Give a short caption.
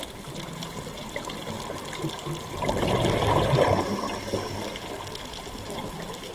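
A scuba diver's regulator breathing, heard underwater through the camera housing.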